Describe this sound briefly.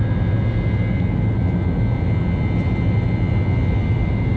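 Airliner's jet engines at takeoff power heard from inside the cabin, through the takeoff roll and the climb just after liftoff.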